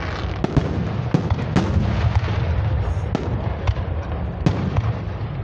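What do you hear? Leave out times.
Aerial fireworks shells bursting in quick, irregular succession: many sharp bangs over a continuous crackling rumble.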